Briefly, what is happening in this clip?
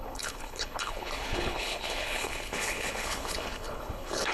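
Close-up eating sounds of a person eating boiled oxtail, rice and cabbage by hand: wet chewing and lip-smacking with scattered clicks.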